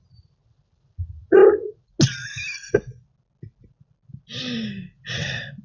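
A person's breathy vocal sounds, like sighs and exhales: a short voiced sound about one and a half seconds in, then a hissing breath, then two softer breathy sighs near the end.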